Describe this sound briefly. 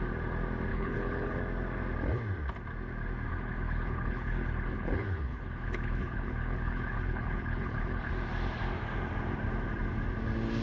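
Honda CB600FS Hornet's inline-four engine idling steadily.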